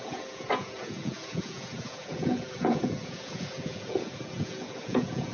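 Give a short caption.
Wooden mortise gauge and pine workpiece being handled on a wooden workbench: a handful of sharp wooden taps and knocks at irregular moments over a steady hiss.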